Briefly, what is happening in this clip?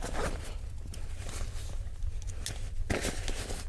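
Irregular rustling, crinkling and scraping of belongings being handled and packed away.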